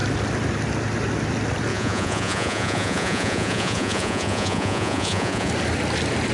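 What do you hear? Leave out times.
Steady rush of flowing river water, with a few short sharp clicks scattered through it and a faint low hum underneath.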